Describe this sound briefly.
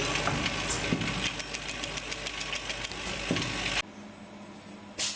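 Automatic roller-bearing assembly machine running as it loads rollers into a steel bearing ring: a steady mechanical clatter over a low hum, with a few sharp knocks.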